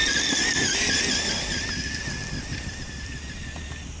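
Traxxas Stampede 2WD RC monster truck's brushed electric motor and gears whining at speed on a 3S LiPo battery. The high, slightly wavering whine is loudest about a second in, then fades as the truck drives away.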